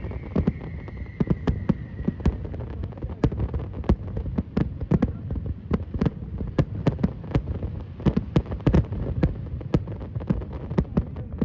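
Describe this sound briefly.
Fireworks display.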